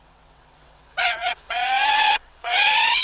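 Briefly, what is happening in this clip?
Golden eagle calling.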